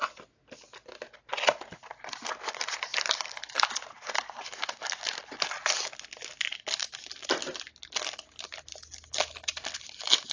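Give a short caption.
Plastic wrap torn off and crinkled as a sealed Obsidian Soccer card box is opened and handled, in irregular stretches of rustling and crackling with sharp clicks.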